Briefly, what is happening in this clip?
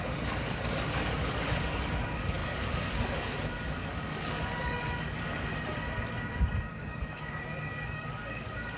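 Small river ferry's engine running as it manoeuvres close to the bank, a low steady rumble.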